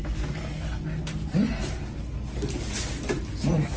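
Two short hummed "mm" acknowledgments from a person, about one and a half seconds in and again near the end, over a low steady room hum.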